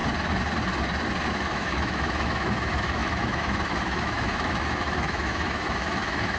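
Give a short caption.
Jonsson 1208 tracked mobile jaw crusher running together with a screening plant: a loud, steady machinery din of diesel engines and rock being crushed and conveyed.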